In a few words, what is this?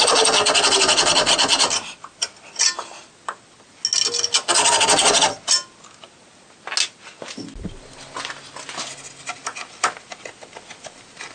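hacksaw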